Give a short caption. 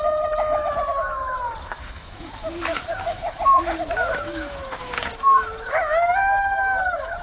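Coyotes howling in repeated rising-and-falling calls, over a steady, fast-pulsing chorus of crickets.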